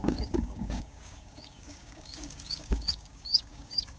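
Ducklings peeping: a run of short, high chirps repeating about two or three times a second, loudest in the second half. Rustling and footsteps through brush in the first second, and a single knock about three seconds in.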